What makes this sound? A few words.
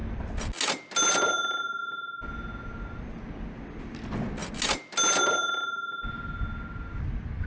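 basketball hoop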